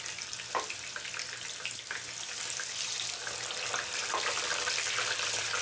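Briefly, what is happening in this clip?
Tofu frying in hot cooking oil in a frying pan.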